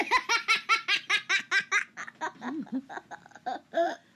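Toddler girl laughing hard: a fast run of loud laughs, about six a second, for the first two seconds, then softer, scattered giggles.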